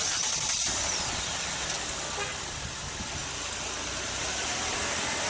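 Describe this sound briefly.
Motor vehicle noise.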